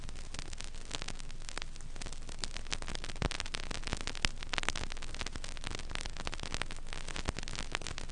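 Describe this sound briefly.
Vinyl record surface noise in a silent stretch of the groove: steady hiss dense with random crackles and clicks, over a low hum.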